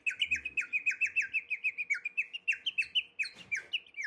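3D-printed water bird whistle, filled with water and blown in and out through its mouthpiece, warbling like a songbird: a fast trill of short falling chirps, about six a second.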